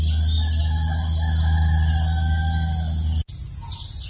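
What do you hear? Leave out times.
Rural outdoor ambience with birds calling and chirping in scattered short phrases over a steady background hiss.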